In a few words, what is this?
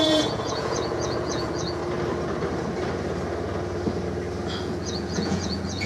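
vehicle horn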